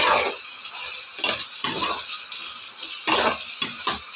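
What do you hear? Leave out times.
Potato fries sizzling in hot oil in a frying pan, a steady hiss.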